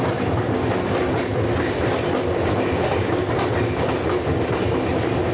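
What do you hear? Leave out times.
Moving passenger train, wheels clattering and rumbling steadily along the rails with a low hum.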